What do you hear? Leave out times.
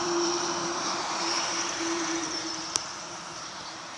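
A steady engine hum that slowly fades.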